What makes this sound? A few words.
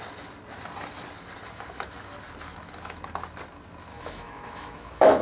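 whiteboard eraser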